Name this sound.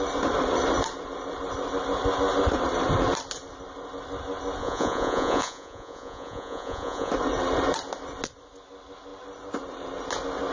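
pitching machine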